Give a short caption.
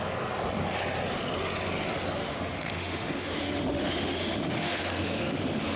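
B-25 Mitchell bomber flying overhead, its two Wright R-2600 radial engines droning.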